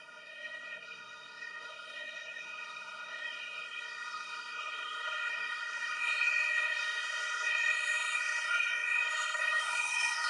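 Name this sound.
siren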